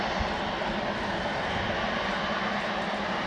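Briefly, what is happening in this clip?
Boeing 777 airliner's twin jet engines running at low thrust as it taxis: a steady jet rumble and whine that swells and eases slightly.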